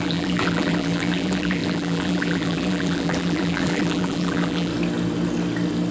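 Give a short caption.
Hot oil sizzling in a pan as murukku deep-fry, over a steady low hum.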